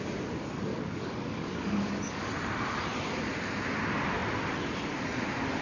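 Freight train of autorack cars rolling past, a steady rumble of steel wheels on the rails.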